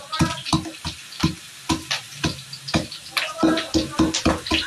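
Wooden pestle pounding garlic cloves in a wooden mortar: a steady run of knocks, about three a second.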